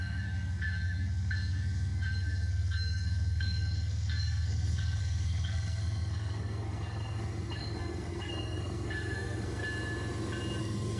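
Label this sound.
freight train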